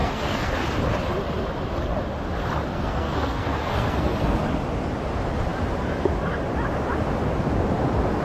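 Ocean surf washing onto a sandy beach, a steady rush of noise, with wind buffeting the microphone.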